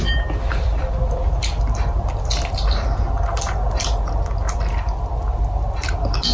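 Close mouth sounds of eating chicken feet cooked in coconut milk by hand: faint wet sucking and smacking with small clicks of chewing around the bones, and one sharper click near the end.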